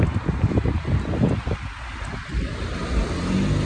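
Wind buffeting a phone microphone along a street, with a car going by; its engine hum builds up near the end.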